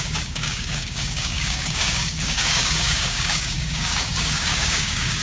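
Thin plastic of a long Bernoulli bag (windbag) rustling and crinkling as it is handled and blown into by mouth, loudest about two to four seconds in, over a steady low hum.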